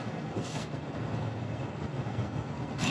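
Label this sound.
electric fillet knife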